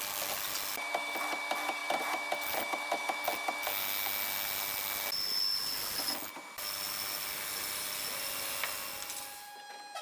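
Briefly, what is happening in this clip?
Woodworking power tool cutting into wood: a steady high whine over a rasping cut with many small ticks. The sound changes abruptly several times.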